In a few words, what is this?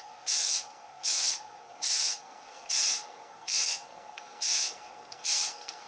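spray paint can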